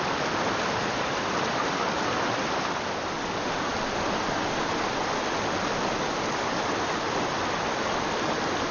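Steady rush of a small, fast creek running over rocks in shallow riffles and little cascades.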